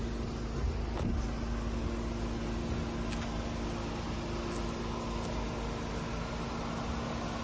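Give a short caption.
Volkswagen Golf R's turbocharged four-cylinder engine idling with a steady low hum.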